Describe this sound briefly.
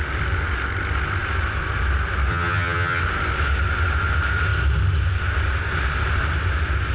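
Wind buffeting an action camera's microphone on a motorbike at road speed, over a steady engine drone.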